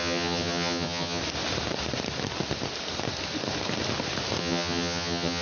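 Heavy rain falling steadily: a dense, even hiss with many close drop hits.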